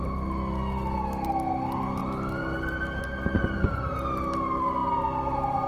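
A siren wailing in a slow fall and rise, sinking twice and climbing back between, over a steady low drone.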